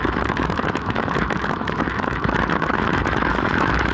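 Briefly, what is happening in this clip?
Steady rush of wind and road noise from a road bike in motion, with passing car traffic.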